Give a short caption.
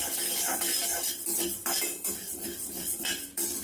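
Steel turner scraping and clinking against a stainless steel kadai as dry lentils and coriander seeds are stirred and tossed, the hard grains rattling over the metal.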